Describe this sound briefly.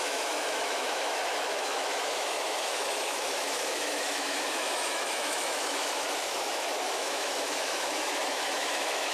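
Freight train of open coal wagons hauled by a 311D diesel locomotive approaching and passing.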